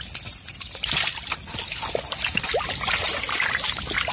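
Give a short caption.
Wood campfire of split logs catching and burning, with many sharp crackles and pops over a steady hiss that grows as the flames take hold.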